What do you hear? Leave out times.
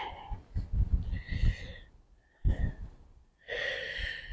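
Several short, breathy, wheezy exhalations from a person.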